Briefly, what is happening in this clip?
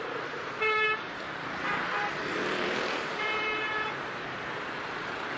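Dense motorbike traffic with engines running, cut by several short horn toots.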